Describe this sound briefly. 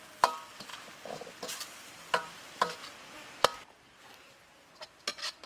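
Metal ladle stirring stir-fried noodles in a steel wok, with irregular sharp clanks and scrapes against the pan over a steady sizzle.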